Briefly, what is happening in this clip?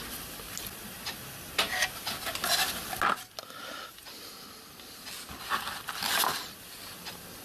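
Steel spindle and small brass gears handled and fitted together by hand: light metal clicks and scrapes.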